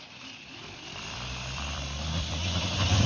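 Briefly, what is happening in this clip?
Electric quad with a QS180 motor and chain drive being ridden hard on sand with paddle tires.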